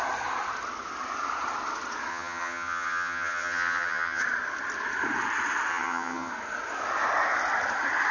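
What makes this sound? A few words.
traffic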